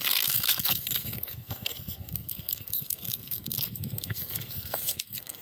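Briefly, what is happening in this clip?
Dry bamboo strips being split and torn apart by hand, with irregular crackling and ripping.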